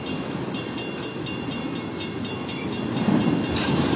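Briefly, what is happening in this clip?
Freight train of autorack cars rolling past at a grade crossing: steady wheel rumble and clatter on the rails.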